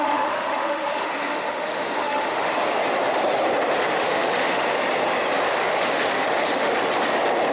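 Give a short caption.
WAP-7 electric locomotive sounding two long horn blasts as it approaches.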